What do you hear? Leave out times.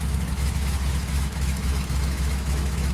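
Pratt & Whitney R-985 nine-cylinder radial aircraft engine running on the ground in a check run after a cylinder replacement.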